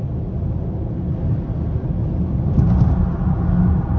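Steady low rumble of tyre, road and drivetrain noise inside the cabin of a 2023 Lincoln Aviator Black Label on 22-inch wheels, cruising at highway speed under light load. A couple of faint ticks come about three seconds in.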